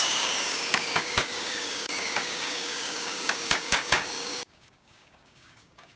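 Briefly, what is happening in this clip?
A hammer knocks on the pallet wood a dozen or so times in quick succession.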